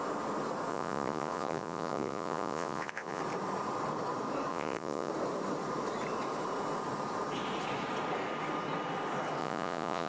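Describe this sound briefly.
R32 subway train running through a tunnel: a steady loud rumble and rattle of the cars, with thin high wheel squeals coming and going and a few sharp clicks over the rail joints.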